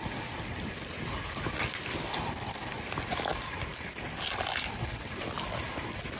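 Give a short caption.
Hands peeling the skin away from the flesh of a large grass carp.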